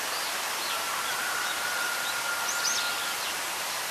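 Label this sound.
bird ambience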